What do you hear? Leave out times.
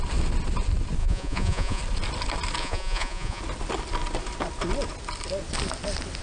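Mountain bike ride on dirt and gravel trail: a steady low rumble of tyre and wind noise, with knocks and rattles from the bike going over bumps.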